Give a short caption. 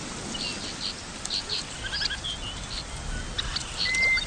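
Wild birds calling on the tundra.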